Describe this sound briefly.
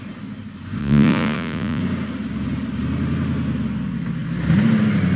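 Modified off-road Jeep's engine revving under load as it crawls through a rocky rut.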